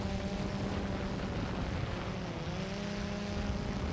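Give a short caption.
DJI Phantom 2 quadcopter's motors and propellers buzzing steadily, heard close up from the aircraft's own camera, with wind noise.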